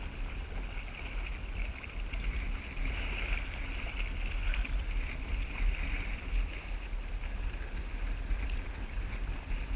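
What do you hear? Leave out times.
Water rushing and splashing along the hull of a Hobie Mirage Outback sailing kayak under way, with a steady low rumble of wind buffeting the microphone.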